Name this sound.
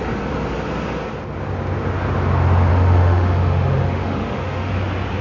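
vehicle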